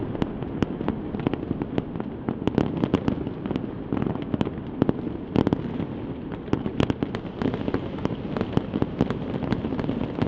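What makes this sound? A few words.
fireworks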